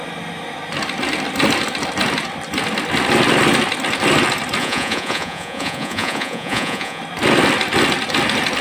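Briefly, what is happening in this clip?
Sewing machine stitching quilted faux-leather bag panels in a few short runs with pauses between.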